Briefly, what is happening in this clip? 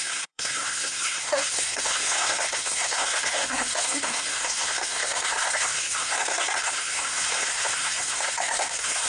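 Wire whisk stirring thick chocolate syrup in a stainless steel wok, a wet stirring sound with occasional clicks of the whisk against the metal, over a steady hiss.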